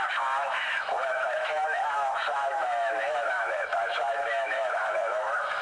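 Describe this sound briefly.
Ham operators' voices received on a Ranger RCI-69FFC4 ten-meter radio, coming through its speaker thin and narrow, over steady static hiss.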